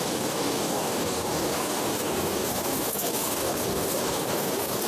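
River water rushing steadily over a shallow, rippled stretch of current, with a few faint light ticks from about two seconds in.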